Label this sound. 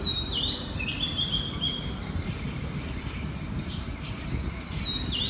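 bird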